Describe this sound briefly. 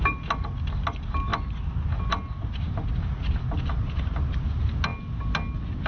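Metal parts and tools clinking and tapping irregularly while a brake caliper and its bolts are handled, each click with a brief metallic ring. A steady low rumble runs underneath.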